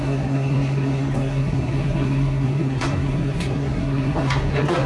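Steady electrical hum of a small clinic room, with a few light clicks and handling noises in the second half as a gloved hand works with injection supplies. The loudest click comes just before the end.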